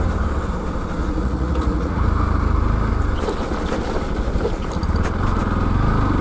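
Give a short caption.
Bajaj NS 200's 199.5 cc single-cylinder engine running as the motorcycle is ridden over a rough, potholed dirt track, under a steady low rumble of wind and road noise with a few light knocks and rattles.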